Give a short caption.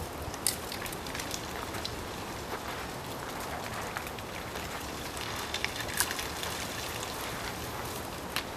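Outdoor ambience.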